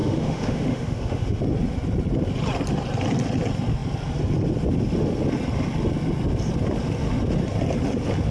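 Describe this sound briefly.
Motorcycle riding along a road, its engine running steadily under wind buffeting the microphone.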